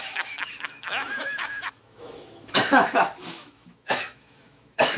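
Coughing and laughter in several short bursts, the reaction to the burn of chili pepper hidden in food.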